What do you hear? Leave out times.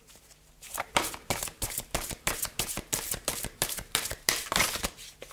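A deck of oracle cards being shuffled by hand.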